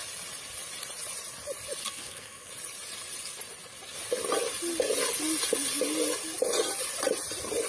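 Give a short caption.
Chopped onions sizzling in hot oil in an aluminium pot, stirred with a metal ladle that scrapes and clinks against the pot.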